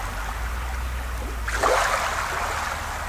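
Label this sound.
waves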